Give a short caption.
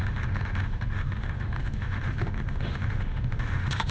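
Steady low rumble of a car driving on a snowy road, heard from inside the cabin.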